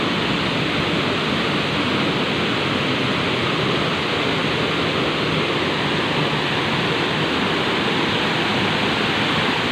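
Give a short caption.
A tall waterfall's falling water, a loud steady rush heard at close range from the path behind the falls.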